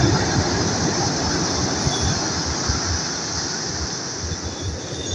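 Sea waves breaking and washing over a pebble beach: a steady hiss of surf with low rumbling underneath, easing a little about four and a half seconds in.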